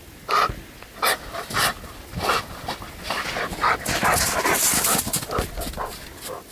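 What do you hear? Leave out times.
A dog panting in quick, irregular breaths as it rolls and plays in deep snow, with the snow crunching under it.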